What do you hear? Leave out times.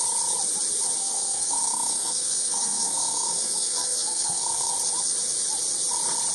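A steady high-pitched chorus of insects.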